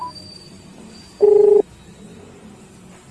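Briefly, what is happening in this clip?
Phone ringback tone on an outgoing call that is still dialing.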